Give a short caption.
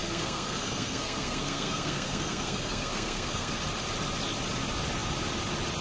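Steady wind and the low rumble of an idling vehicle, with a faint steady high whine.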